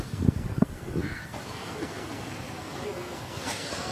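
Open street background: a few short voice sounds from the crowd in the first second, then a steady hum of outdoor noise.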